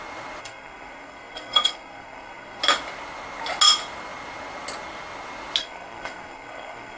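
Wooden paintbrush handles clinking against a glass jar as brushes are lifted out: light clicks about once a second, the loudest and most ringing about three and a half seconds in.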